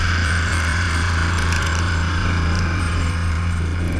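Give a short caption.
Engine of a salt-spreader snowplow truck running as a steady low drone that grows louder as the truck draws close, over a hiss with many sharp ticks.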